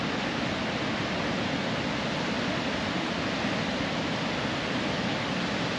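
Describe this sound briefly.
Niagara Falls: the steady, loud rush of a huge volume of falling water, unbroken throughout.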